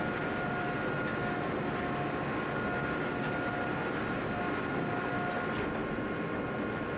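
Sawmill machinery running steadily, with a constant whine and a short high squeak about once a second.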